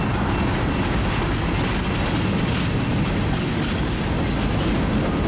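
Freight train's covered hoppers and tank cars rolling past close by: a loud, steady rumble of steel wheels on rail with a clickety-clack of wheels over the rail joints.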